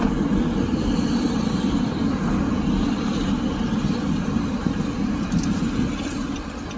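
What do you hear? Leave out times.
Steady road and engine noise inside the cabin of a moving car.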